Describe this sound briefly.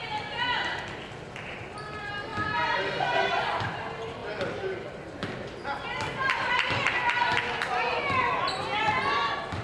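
A basketball bouncing on a hardwood gym floor during live play, with a few sharper knocks, against people's voices throughout. It sounds hall-like, as in a large gymnasium.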